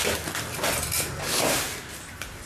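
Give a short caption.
Plastic shrink wrap and wrapped trading-card packs crinkling and rustling in bursts as a box of baseball cards is torn open and its packs handled.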